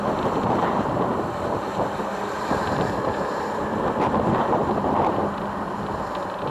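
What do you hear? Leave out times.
Motorcycle engine running at low road speed from an on-bike camera, with wind rushing over the microphone.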